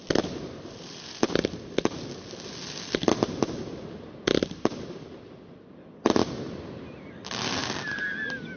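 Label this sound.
fireworks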